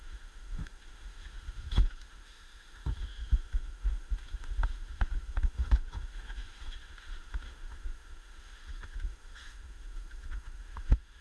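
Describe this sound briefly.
Small sea waves lapping and slapping against a head-worn GoPro's waterproof housing at the surface, heard as a muffled low rumble with irregular thuds.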